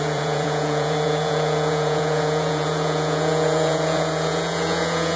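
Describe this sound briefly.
A 3D-printed propeller driven by a motor on a test rig, spinning up.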